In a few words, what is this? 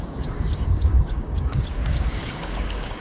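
bird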